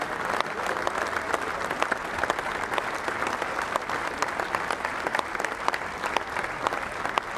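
Stadium crowd applauding steadily, a dense wash of many hands clapping with no let-up.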